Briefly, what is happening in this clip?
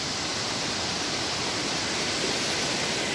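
Mountain stream and small waterfall rushing over rocks.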